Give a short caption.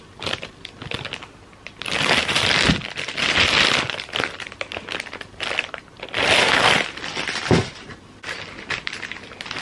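Thin clear plastic bags crinkling in repeated bursts as bottles are pulled out of them, with a few sharp knocks in between.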